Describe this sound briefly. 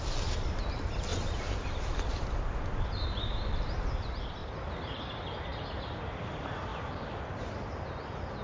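Outdoor forest ambience: a steady background hiss with scattered short bird chirps.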